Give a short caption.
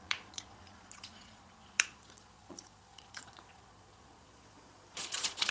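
Close-up eating sounds as strawberry shortcake with whipped cream is bitten and chewed. There are a few scattered mouth clicks.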